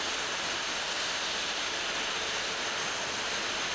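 Steady jet engine noise from an Airbus A350's Rolls-Royce Trent XWB turbofans as the airliner rolls along the runway, a continuous rush with a thin high whine on top.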